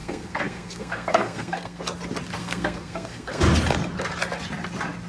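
Paper handling as a large book is opened and its pages turned: soft rustles and small clicks, with a louder rustle of a turning page about three and a half seconds in. A faint steady hum runs underneath.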